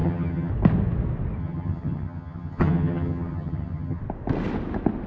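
Aerial firework shells bursting: about five booms a second or two apart, each trailing off in a low rumble.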